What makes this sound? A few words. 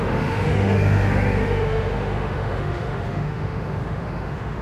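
vehicle engine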